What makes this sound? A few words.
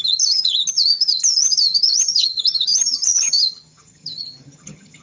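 leaf warbler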